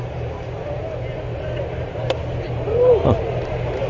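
A 97 mph four-seam fastball smacking once into the catcher's mitt, a single sharp pop a bit over two seconds in, over a steady ballpark crowd hum.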